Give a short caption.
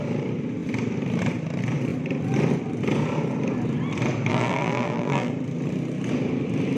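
Modified motor scooter engines running, ridden at low speed, over a crowd's mixed chatter.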